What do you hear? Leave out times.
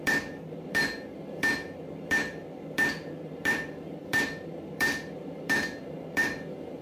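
Hand hammer forging a red-hot 4140 steel axe head on an anvil.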